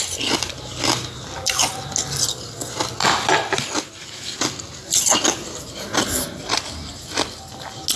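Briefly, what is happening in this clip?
Ice chips being crunched and chewed in the mouth.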